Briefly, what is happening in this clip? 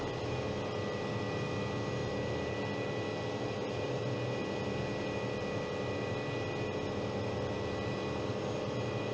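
Single-engine helicopter heard from inside the cockpit while hovering and descending vertically: steady engine and rotor noise with a constant high whine.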